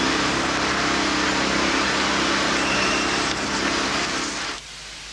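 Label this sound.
background noise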